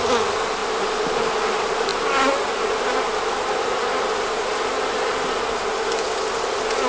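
Honey bees buzzing: a faint, steady hum.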